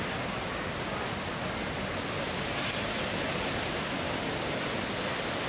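Steady, even rumbling noise of a Sikorsky MH-53E Sea Dragon helicopter's rotors and turbines in flight, mixed with wind on the microphone.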